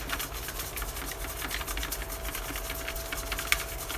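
Paper entry slips rustling and rattling inside a plastic jack-o'-lantern bucket as it is shaken, a steady run of light, irregular clicks.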